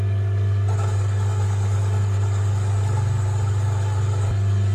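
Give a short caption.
Milling machine running with a boring head and boring bar in its spindle, set over a bore in a cast cylinder head: a loud, steady motor hum.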